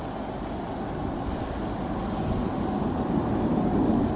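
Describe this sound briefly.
Jet engines of a Boeing 777 climbing steeply after takeoff, heard from the ground as a steady low rumble that grows gradually louder.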